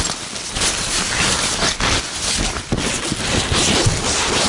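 Nylon fabric of an umbrella ice-fishing tent rustling and flapping as it is unfolded, a loud dense crackling that cuts off suddenly near the end.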